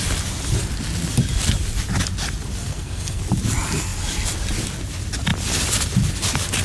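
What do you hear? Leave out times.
Choppy water slapping against a plastic fishing kayak's hull: irregular knocks and splashes over a low steady rumble.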